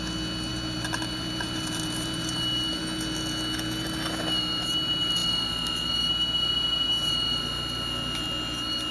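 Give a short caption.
A radio-controlled model Hitachi 870 excavator working: a steady mechanical whine from its drive.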